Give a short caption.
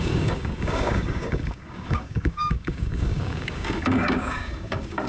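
Irregular knocks, clicks and rustling as a freshly landed rainbow trout is handled and laid on a fish-measuring board in a plastic kayak.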